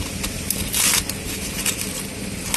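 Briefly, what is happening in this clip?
Sun-dried rice sandige wafers being peeled by hand off a dried, papery leaf.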